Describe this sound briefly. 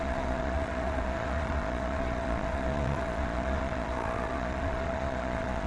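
Steady room hum and hiss with a constant whining tone, from a running electrical appliance.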